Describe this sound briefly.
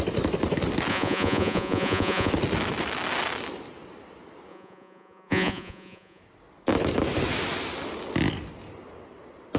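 Avalanche 238-shot firework cake firing.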